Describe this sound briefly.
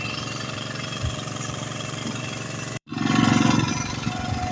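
Steady drone of a boat's engine running.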